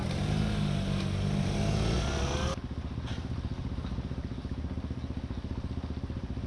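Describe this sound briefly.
Street ambience of people talking and motorcycle engines running, with a steady low hum.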